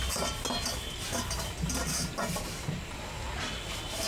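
A metal spatula scraping and clinking against a metal cooking pot as cooked peas pulao is turned over and fluffed. A sharp clink with a brief ring at the start, a few more knocks over the next three seconds, then softer scraping.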